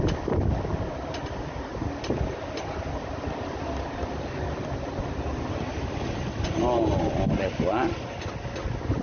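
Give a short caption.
Wind and road noise inside an open-sided shuttle bus driving along a street.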